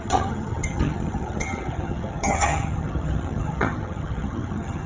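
Metal kitchenware clinking and scraping against a steel pot: about half a dozen short, sharp knocks and scrapes, the longest and loudest about two seconds in.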